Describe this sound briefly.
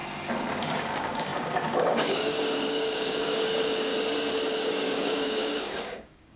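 Saeco Royal Cappuccino bean-to-cup machine frothing milk.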